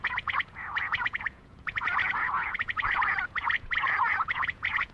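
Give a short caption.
Common quail calls played as a lure to draw in male quail: long bursts of rapid, repeated calling with short pauses between them.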